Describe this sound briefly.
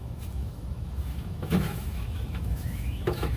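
Handling noise from a clear plastic tub: a few sharp knocks.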